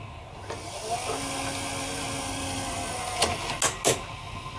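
Panasonic AU-520 MII portable VTR loading a cassette: its loading motor runs with a steady whine for about three seconds as the tape is pulled in, then the mechanism snaps into place with two sharp clicks near the end.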